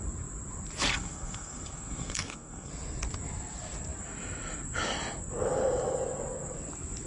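Creekside ambience with a steady high-pitched insect drone, broken by a few sharp clicks from handling a spinning rod and reel and a short whirring rustle about five seconds in as the lure is worked.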